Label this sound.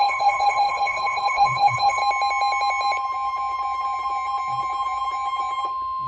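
weather radio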